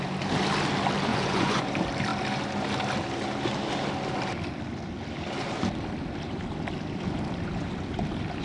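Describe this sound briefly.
Water rushing and splashing along the hull of a kayak under way, with a faint steady hum from its electric trolling motor.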